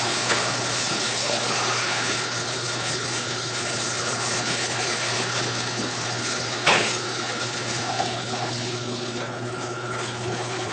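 Electric garage door opener running steadily as a sectional garage door rises, with one sharp clack about six and a half seconds in; the motor cuts off just before the end.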